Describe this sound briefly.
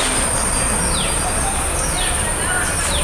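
Garden ambience: a steady high insect drone.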